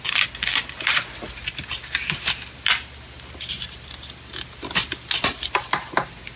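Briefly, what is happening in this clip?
Soft rustling and scraping of paper pieces being folded back along their tabs and pressed flat by hand on a wooden table.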